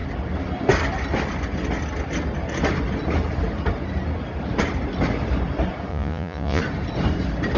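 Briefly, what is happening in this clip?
Express passenger train running at speed, heard from an open coach door: a steady rumble with the wheels clattering over rail joints in irregular knocks.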